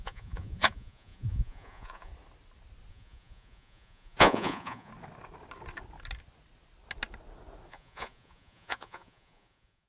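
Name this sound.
rifle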